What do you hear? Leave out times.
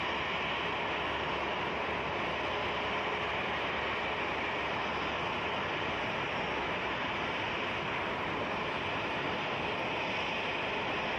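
Steady jet noise of an Antonov An-124 Ruslan's four turbofan engines as the cargo jet comes in to land, touches down and rolls out on the runway.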